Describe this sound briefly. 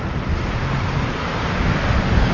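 Boeing 767-300 freighter's twin jet engines at takeoff thrust, heard from a distance as a low rumble that grows louder as the jet rolls down the runway and lifts off. Wind buffets the microphone.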